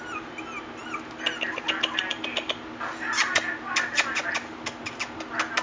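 Four-week-old rat terrier puppies whimpering in thin, high squeaks that rise and fall. About a second in comes a busy run of sharp clicks and short yips, loudest around the middle.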